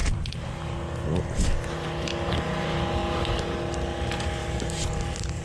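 A vehicle engine running steadily, with a sharp knock just after the start, a low thump about one and a half seconds in, and scattered light clicks.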